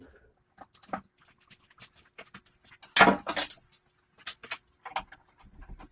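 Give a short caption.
Scattered clicks, knocks and rustles from hands handling a TV's LCD panel and its metal side brackets during reassembly.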